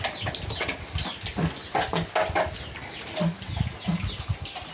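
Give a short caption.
Piglets feeding from shallow dishes: chewing and grunting, with many sharp knocks and clicks, two of them loud.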